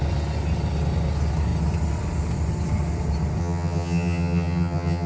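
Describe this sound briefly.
Hyundai H1 campervan's engine and road noise heard inside the cabin, a steady low drone as the van climbs a steep concrete road.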